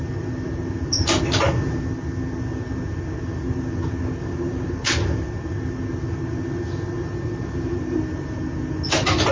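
Steady running noise and hum in the driver's cab of a regional electric train under way. A few short clicks and knocks stand out: a pair about one and a half seconds in, one about five seconds in, and a quick cluster near the end.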